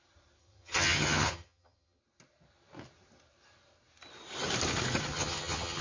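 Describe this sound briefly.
Plastic air filter box and intake duct of a 2015 Nissan Sentra being worked loose and pulled out of the engine bay. There are several bursts of rattling and scraping.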